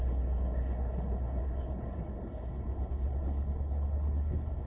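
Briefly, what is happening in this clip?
NJ Transit commuter train rolling along the station platform: a steady low rumble.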